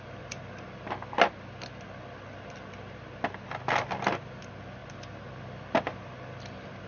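Infinity Nado spinning tops, with their metal and plastic parts, being handled and shifted about by hand, giving about seven short clicks and clacks at irregular intervals, over a faint steady hum.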